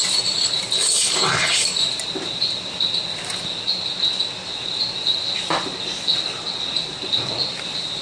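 Crickets chirping: a steady, high-pitched, evenly pulsing trill, with a few light clicks and scrapes of a wire whisk in a small bowl.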